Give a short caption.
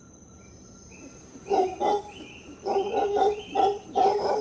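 Tropical forest ambience: a steady high insect whine, with a bird calling loudly about half a dozen times early on and fainter chirps after.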